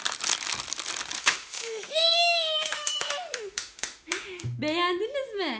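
Crinkling of a plastic bag of toy surprise eggs being pulled open by hand for the first two seconds. After that a child's high voice sounds twice in long, drawn-out calls.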